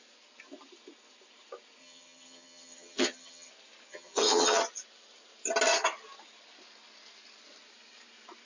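Metal kitchenware clattering: a sharp clink a little over two and a half seconds in, then two short bursts of clanking about a second apart.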